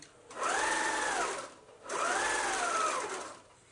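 Electric domestic sewing machine stitching a seam through the folded layers of a woven placemat, in two short runs about a second and a second and a half long, the motor rising to speed and slowing again each time.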